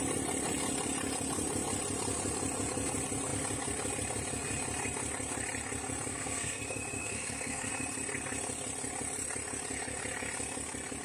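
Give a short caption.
D20E diesel locomotive's engine running as it hauls a freight train past and away, fading steadily, with the wagons rattling.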